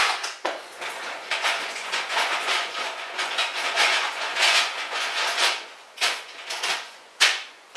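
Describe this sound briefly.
Irregular knocks, clatter and scraping of a sack truck and ceramic plant pots being handled and shifted across a concrete floor.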